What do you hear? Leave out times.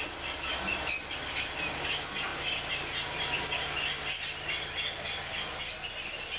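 Passenger train cars rolling slowly past, their steel wheels squealing on the rails in a steady, high-pitched squeal over the rumble of the moving train.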